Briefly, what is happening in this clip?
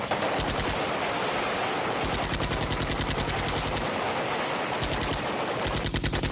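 Many automatic rifles and machine guns fired into the air at once, Kalashnikov-type rifles and BKC machine guns among them. The bursts overlap into near-continuous rapid gunfire.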